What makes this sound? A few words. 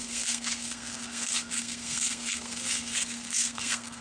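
baseball cards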